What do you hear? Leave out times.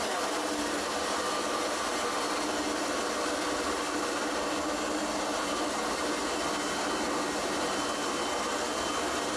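Electric stand mixer running steadily at one speed, creaming butter and icing sugar for cookie dough.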